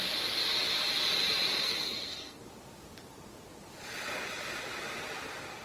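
A man taking a slow, deep breath in paced rhythmic (fourfold) breathing. A long hissing inhale lasts about two and a half seconds, then a pause while the breath is held, then a softer exhale near the end.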